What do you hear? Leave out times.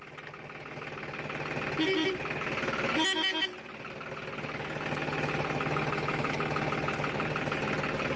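John Deere tractor's diesel engine idling steadily.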